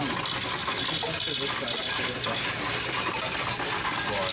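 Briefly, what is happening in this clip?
Loose coins, mostly pennies, clattering in a Coinstar coin-counting machine as they are pushed by hand from the tray into its intake and counted, a steady dense rattle of metal on metal.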